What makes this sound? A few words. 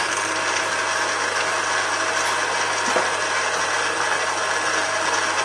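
milling machine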